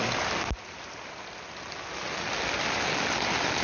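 Steady rain falling as an even hiss. About three-quarters of a second in there is one sharp click, and the rain drops quieter, then slowly builds back up.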